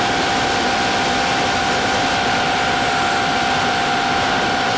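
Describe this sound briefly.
Electric motor and propeller of an FPV model aircraft whining at a steady pitch under a loud rush of wind noise.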